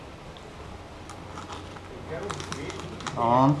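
Scissors snipping through the seal on a cardboard camera box: one sharp snip right at the start, then a few faint clicks. A voice joins about two and a half seconds in.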